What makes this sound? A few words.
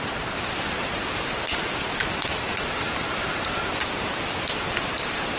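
padlock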